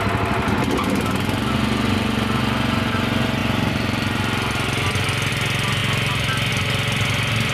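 Subaru Robin EH30 single-cylinder petrol engine on a Mikasa MCD-216V concrete saw, running after a fresh start. About a second in it is throttled up, then holds a steady high speed.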